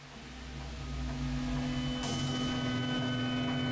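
Low droning hum of steady tones fading in and growing louder, with a short burst of hiss a little over two seconds in.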